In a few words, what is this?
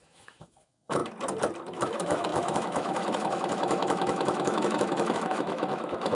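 sewing machine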